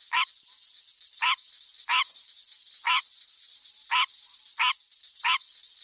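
Australian green tree frog (Ranoidea caerulea) calling: a series of short, barking croaks, eight of them at roughly one a second.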